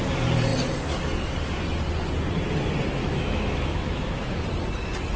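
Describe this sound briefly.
Road traffic noise.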